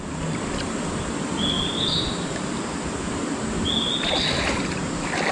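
Steady rush of a shallow mountain stream. A short rising whistle, a bird's call, comes twice. Water splashes near the end as a person wades in the shallows.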